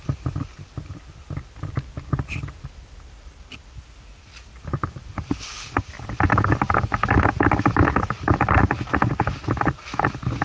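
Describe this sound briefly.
Irregular rustling, scraping and clicking handling noise as a polystyrene-and-cardboard target box is handled, mixed with footsteps on carpet.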